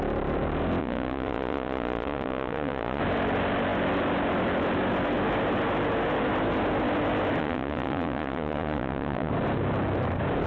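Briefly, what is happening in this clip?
Dirt bike engine revving up and down as it is ridden over rough ground, its pitch rising and falling again and again under a loud, steady rush of noise.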